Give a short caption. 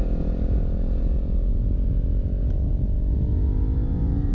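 Kawasaki Ninja 400's parallel-twin engine pulling under way.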